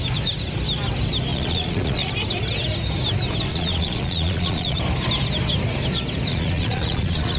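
A crowd of baby chicks peeping constantly: many short, high peeps that slide downward, overlapping one another, over a steady low hum.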